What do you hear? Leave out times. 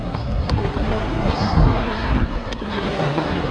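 Wind buffeting the microphone over small waves washing onto a pebble shore, with splashing at the water's edge and a few sharp clicks.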